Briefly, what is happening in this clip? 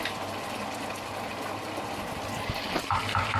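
Seafood paella simmering in an electric paella pan, a steady bubbling hiss in the freshly added stock, while a wooden spoon stirs through the soupy rice.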